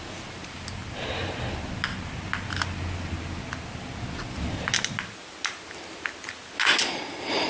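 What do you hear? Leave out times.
Small metal parts of an open spincast reel and a screwdriver clicking and tapping as a screw inside the reel body is set and turned to adjust gear lash. There are a few sharp clicks.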